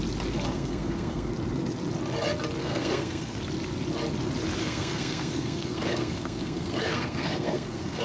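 Battered fish pieces deep-frying in a large wok of hot oil, sizzling steadily. A metal skimmer stirs them, adding a few brief louder swishes and scrapes.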